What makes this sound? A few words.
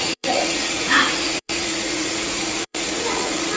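room hum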